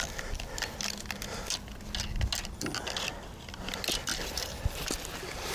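Fishing tackle and a landing net being handled: irregular clicks, rustles and scrapes.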